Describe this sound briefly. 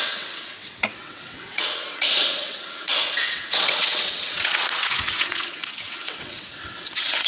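Metal clinks, rattles and scrapes as pliers work the wires of a welded-wire fence panel lying on dry leaves. The sounds come in short irregular bursts.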